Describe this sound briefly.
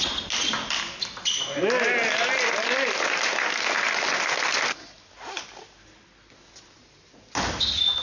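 Two table tennis rallies: the ball clicking quickly back and forth off the bats and table.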